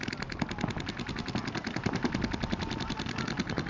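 Paintball markers firing rapid strings of shots, a fast steady crackle of pops.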